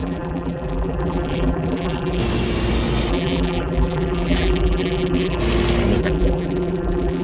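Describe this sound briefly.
Amphibious RC stunt car with paddle wheels churning through pool water, splashing in spurts. Under it runs a steady low hum.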